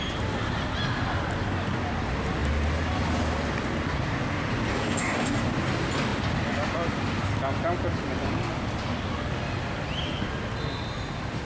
School playground, sounds of children playing basketball.
A student fakes an injury to avoid playing soccer with her classmates.
United States, 17 February, 10:10